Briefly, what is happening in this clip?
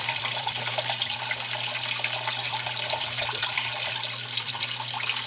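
Water pouring steadily from a plastic tube into a two-stage stackable ABS plastic sluice box and trickling through it, an unchanging flow. A steady low hum runs beneath it.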